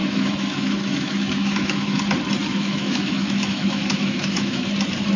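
Graham Farish N gauge model train running: the locomotive's small electric motor gives a steady hum, with scattered light clicks from the wheels on the track.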